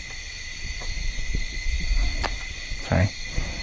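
Crickets chirring steadily in the night, over the low rumble of a vehicle driving on a mountain road in the distance.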